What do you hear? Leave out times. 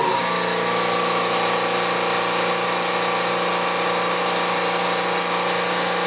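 Seawater reverse-osmosis watermaker starting up. Its high-pressure RO pump comes up to speed on a variable frequency drive.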